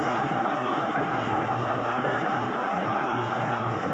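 Steady background noise, an even hum and hiss with no distinct events, between the lecturer's words.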